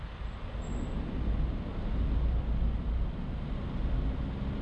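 Car driving along a city street, heard from a car-mounted action camera: a steady rumble of engine and road noise with uneven low wind buffeting on the microphone.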